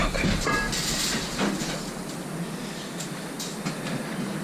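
A stainless-steel sink-and-hob top being handled and carried: several knocks and rattles in the first second and a half, with a brief ring under a second in, then quieter handling noise.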